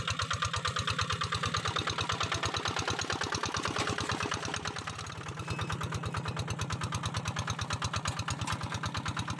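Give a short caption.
Kubota RD 85 single-cylinder diesel engine of a Quick G1000 Boxer hand tractor running steadily under load as it pulls a moldboard plough through dry soil, with a fast, even chug.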